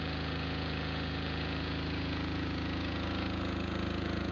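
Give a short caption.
Maestro MT 10000 MS enclosed generator set running steadily on test at a constant speed.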